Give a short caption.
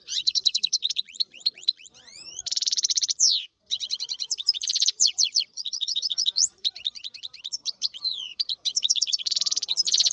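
European goldfinch singing: phrases of rapid, high twittering notes and trills with short pauses between them.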